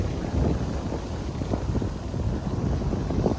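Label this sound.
wind and surf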